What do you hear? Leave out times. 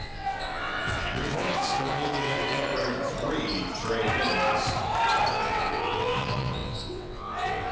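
Basketball game noise in a large echoing gym: a ball bouncing, shoes squeaking and players and spectators calling out.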